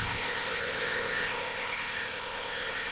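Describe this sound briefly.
Handheld trim router running at high speed as it cuts a hinge recess into the edge of a wooden door, its whine dipping in pitch and recovering again and again as the bit bites into the wood.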